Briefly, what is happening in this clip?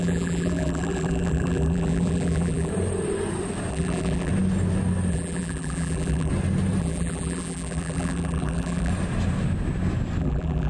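Class 222 Meridian diesel multiple unit pulling out of the station, its underfloor diesel engines running with a deep drone that steps up in pitch as the train gathers speed.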